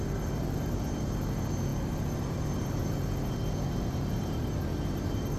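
Steady machinery noise of a ship's engine room while the ballast pump runs, pumping out a double bottom tank through the ballast water treatment system: an even, deep hum with a faint high whine over it.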